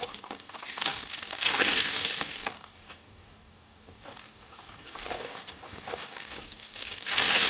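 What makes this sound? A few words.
sponge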